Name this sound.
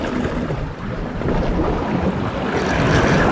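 ocean waves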